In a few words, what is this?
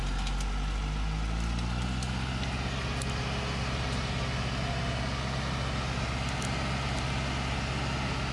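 truck engine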